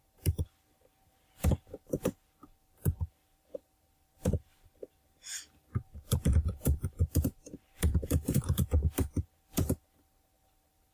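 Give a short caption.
Computer keyboard being typed on.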